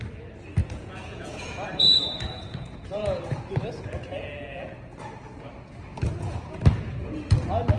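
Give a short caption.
Volleyball play in a gym: a ball being struck and thudding on the hardwood floor again and again, with players' voices calling out in the echoing hall.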